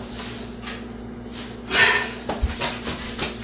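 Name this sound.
kitchen items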